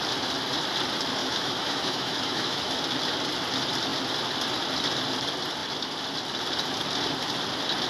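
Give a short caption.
Heavy rain falling steadily, pattering on a corrugated metal roof close by.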